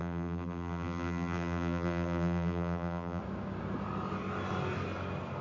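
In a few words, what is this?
vehicle engine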